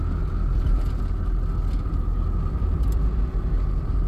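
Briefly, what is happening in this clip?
A car running, a steady low rumble of engine and road noise.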